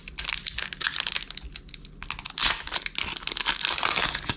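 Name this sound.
pack wrapper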